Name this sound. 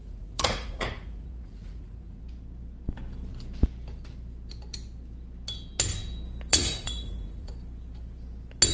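hammer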